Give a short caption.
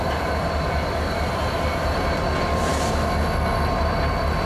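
Freight train shoving slowly: covered hopper cars roll by with a steady high wheel squeal over the low throb of the Union Pacific diesel locomotives pushing them.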